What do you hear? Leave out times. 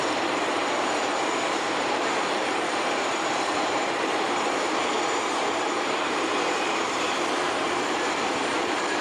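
Steady, loud rushing noise in the cabin of an Indonesian Air Force airliner standing on the ground.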